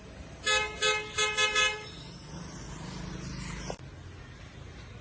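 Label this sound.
car horn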